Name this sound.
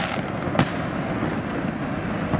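fireworks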